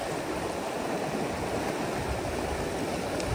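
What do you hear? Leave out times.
Steady rush of running water.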